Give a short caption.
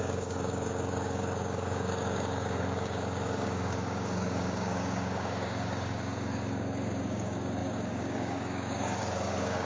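Honda single-cylinder engine of a Marinox stainless-steel-deck walk-behind lawn mower running steadily at an even speed.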